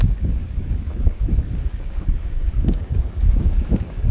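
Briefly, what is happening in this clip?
Mountain bike riding fast along a dirt singletrack: wind buffeting the handlebar-mounted camera's microphone as an uneven low rumble, with the knobby tyres on the dirt and the bike rattling and clicking over bumps.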